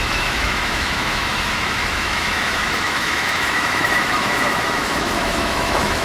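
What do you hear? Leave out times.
Steady city street ambience: a continuous hum and rumble of road traffic, with no distinct single events.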